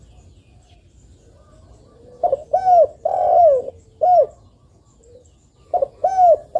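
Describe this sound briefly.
Spotted dove cooing.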